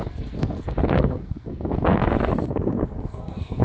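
Wind buffeting a phone microphone: an uneven, gusty rumble broken by short rustles and knocks.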